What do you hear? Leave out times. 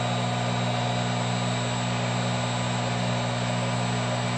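Flashforge Guider 2 3D printer's Z-axis stepper motor driving the build plate during the bed-levelling routine: a steady, even-pitched hum with a high whine.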